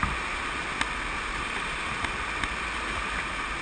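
Steady rushing of a flooded creek's whitewater, with a few faint light knocks spread through it.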